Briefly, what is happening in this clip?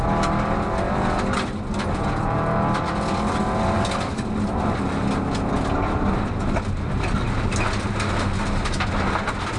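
Rally car's engine at racing speed inside the cabin, its pitch repeatedly rising and falling as it revs and changes gear, with sharp knocks and rattles of gravel against the car.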